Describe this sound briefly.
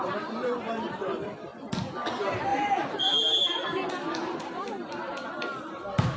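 Spectators chattering and calling out around a volleyball court, many voices at once.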